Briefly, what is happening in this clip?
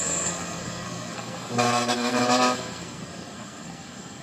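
Diesel truck engine pulling hard uphill under heavy load, towing an overloaded pickup, fading steadily as it moves away. Two vehicle-horn toots cut through it.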